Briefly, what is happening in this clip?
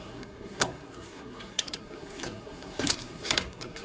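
Scattered metallic clicks and knocks of a tool on a serpentine belt tensioner and of the belt being handled around the engine's pulleys, over a steady low hum.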